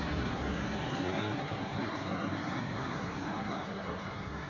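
Low-bed truck hauling an excavator driving past on an asphalt road and pulling away, with steady engine hum and tyre and road noise.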